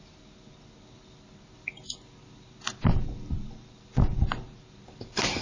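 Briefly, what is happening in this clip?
Pen or stylus on a writing tablet: a few sharp taps and short scratchy strokes.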